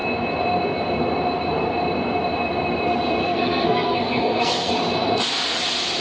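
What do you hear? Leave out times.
An EMD WDP-4D diesel locomotive running as it pulls a passenger train slowly alongside the platform, with a steady high-pitched whine over its engine rumble.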